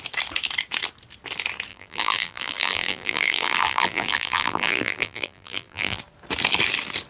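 Foil trading-card pack wrapper being crinkled and torn open by hand, an irregular crackle of plastic foil that is loudest midway.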